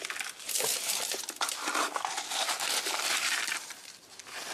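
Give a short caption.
Gravel and dirt backfill poured from plastic cups into a small box around a thin sheet-metal pipe: a run of separate pours, each a gritty rattle and hiss of sliding soil with sharp clicks of stones.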